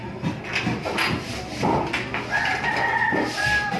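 A drawn-out pitched animal call lasting about two seconds, starting about two seconds in, over clicks and rustling of copper wire being pulled from welding-machine scrap.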